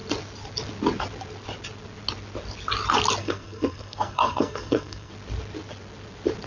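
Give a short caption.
Close-miked chewing and biting of fried chicken.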